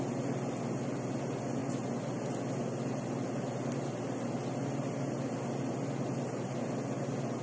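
Steady hum and hiss of a running wall-mounted split air conditioner, with a low drone.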